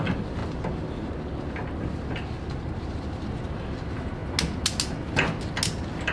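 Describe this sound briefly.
Ratchet tie-down strap being cranked tight, its pawl clicking: a few single clicks early.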